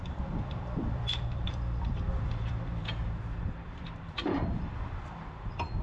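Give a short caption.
Hydraulic hose fitting being crimped on a portable crimping press.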